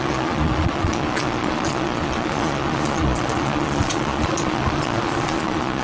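Eating by hand: fingers mixing and squishing rice and curry on steel plates, with faint scattered clicks and a couple of soft knocks about half a second in, over a steady hum.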